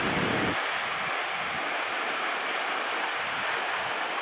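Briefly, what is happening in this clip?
Ocean surf breaking and washing over a rocky lava shoreline, a steady hiss of waves.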